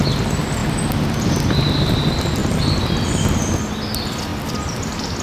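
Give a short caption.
Small birds chirping in the woods over a wood fire crackling in a small camp stove.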